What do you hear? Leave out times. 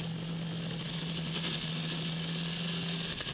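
Motorcycle engine running hard through a series of bends, its note rising and falling as the rider rolls the throttle on and off, over a heavy rush of wind noise.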